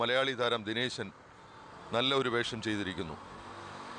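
A man talking into a handheld microphone in two short bursts, with a steady bed of road traffic noise behind him that swells a little near the end.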